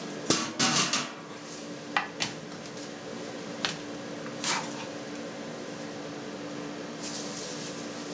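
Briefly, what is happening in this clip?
Stainless steel trays and a plastic cheese mould being handled on a table.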